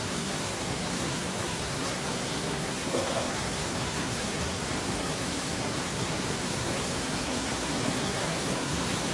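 Large waterfall in flood, a steady, loud rush of water. It is swollen with muddy brown floodwater.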